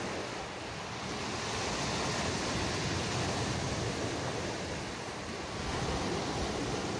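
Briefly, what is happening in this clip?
Sea waves breaking and washing up on a beach.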